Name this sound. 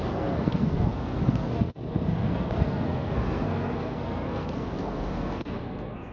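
wind noise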